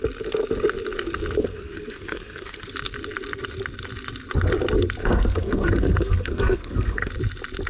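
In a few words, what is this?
water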